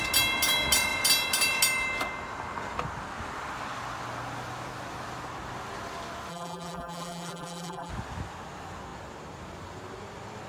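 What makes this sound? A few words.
crossing bell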